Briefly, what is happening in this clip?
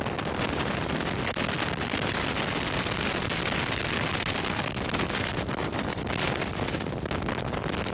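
Steady rush of wind on the microphone and water along the hull of a Falcon 22 catamaran running at about 25 mph through 1-to-2-foot chop, with its engine running beneath.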